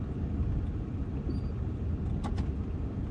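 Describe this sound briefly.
Perodua Kancil 660's small three-cylinder engine running, heard from inside the cabin as a steady low rumble, with a few light clicks.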